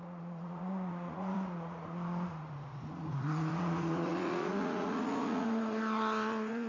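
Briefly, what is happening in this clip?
Historic rally car engines revving hard as several cars take a corner in turn, each engine note climbing in pitch and dropping back sharply again and again as they accelerate and shift gears.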